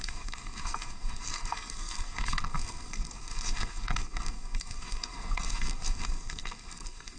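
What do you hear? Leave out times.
Skis sliding and scraping through snow, with many short scrapes and clicks, heard from a camera worn on the skier's chest.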